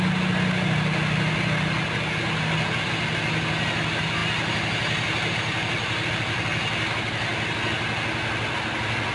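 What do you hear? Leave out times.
Kitten purring close up.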